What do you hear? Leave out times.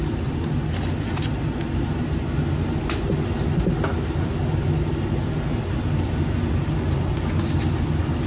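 Kitchen knife shredding cabbage on a cutting board, a few faint cuts and taps over a steady low background hum.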